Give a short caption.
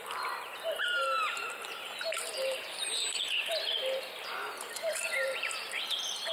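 Spring swamp ambience: several songbirds singing and calling over one another.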